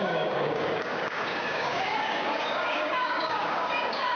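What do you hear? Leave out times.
Basketball game in a gymnasium: continuous chatter and shouts from the crowd in the bleachers, echoing in the hall, with the ball bouncing on the hardwood court.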